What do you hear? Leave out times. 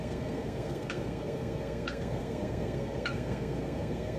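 A steady low whir of a running kitchen appliance.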